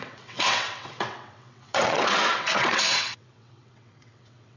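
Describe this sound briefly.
Plastic handling of a Ninja Creami pint container and lid: a few sharp knocks.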